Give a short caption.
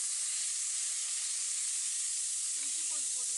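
Freshly added chopped tomato sizzling in hot oil with sliced shallots in a pressure cooker pan, giving a loud, steady frying hiss.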